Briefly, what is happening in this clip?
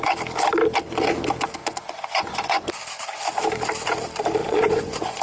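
Gloved hands pulling and scraping loose chunks of rotted plywood out of a fiberglass boat floor and dropping them into a plastic trash bag: irregular crunching, knocking and rustling.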